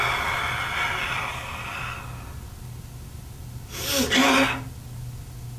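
Forceful Sanchin kata breathing by a karateka under full-body tension. A long, hissing exhalation fades out about two seconds in. About four seconds in comes a second, short forceful breath with a low grunt.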